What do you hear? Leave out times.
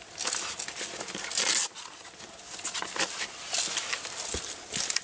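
Irregular rustling and scuffing of clothing, gear and footsteps on the forest floor as a player gets up and runs, with scattered clicks and several louder bursts of noise.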